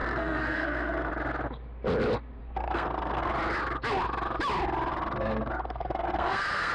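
Small Chihuahua-type dog growling and snarling loudly with its teeth bared, almost without pause, as a hand pokes at its head. There are two short breaks about two seconds in.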